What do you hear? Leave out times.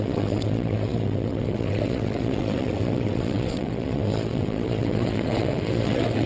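Steady wind buffeting the microphone, with small waves lapping against jetty rocks.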